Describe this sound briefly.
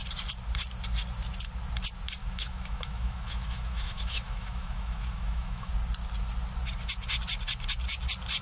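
Craft knife blade shaving the wood of a coloured pencil by hand.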